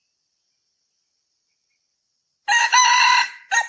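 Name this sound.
junglefowl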